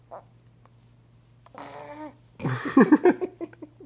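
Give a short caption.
Newborn baby waking from a nap.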